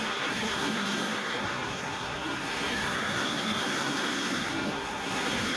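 Table-mounted circular saw running and cutting a wooden board at an angle, its motor whine dipping in pitch and recovering a few times as the board is fed through the blade.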